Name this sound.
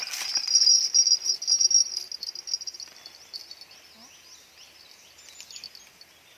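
insects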